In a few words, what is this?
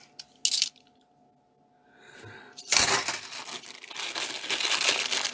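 plastic bag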